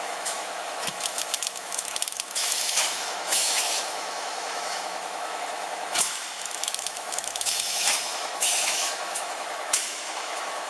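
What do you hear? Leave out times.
Automatic POF shrink-film cutting and sealing machine running.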